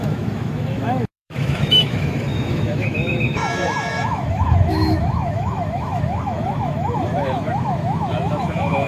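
Emergency vehicle siren sounding a fast rising-and-falling yelp, about two cycles a second, starting about three and a half seconds in, over the rumble of road traffic.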